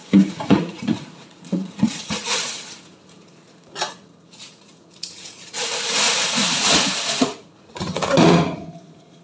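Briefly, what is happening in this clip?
Water running and splashing in a sink in several bursts.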